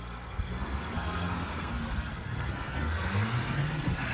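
A light truck's engine running under a dull hum, its pitch rising as it revs up toward the end. A sudden sharp knock comes right at the end.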